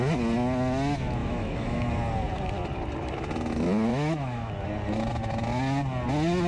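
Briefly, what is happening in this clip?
A 2003 Yamaha YZ125's single-cylinder two-stroke engine under riding load, its pitch rising and falling again and again as the throttle is worked.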